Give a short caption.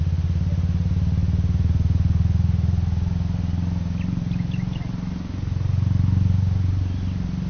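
Low rumble of wind buffeting the microphone, swelling and easing in gusts, with a few faint bird chirps now and then.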